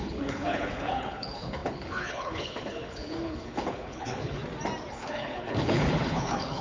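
Indoor futsal play in an echoing sports hall: a ball being kicked and bouncing with sharp thuds, players' voices calling out, and short high squeaks of shoes on the court floor.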